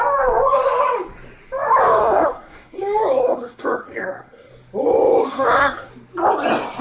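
A man's loud wordless vocal noises in about five short bursts, each with sliding pitch.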